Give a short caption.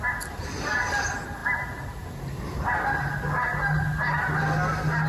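Birds calling repeatedly, many short overlapping calls in quick succession, like a flock.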